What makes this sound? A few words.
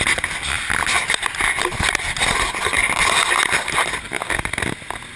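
camera handling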